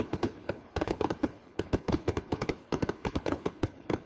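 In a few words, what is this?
firework salute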